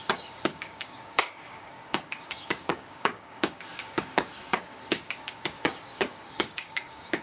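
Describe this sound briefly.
Body percussion played as one continuous phrase: hand claps and finger snaps.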